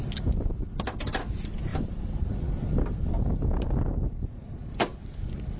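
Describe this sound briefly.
Several sharp, irregular metal clinks as the socket on a half-inch click torque wrench is fitted onto an engine-mount bolt, over a steady low rumble.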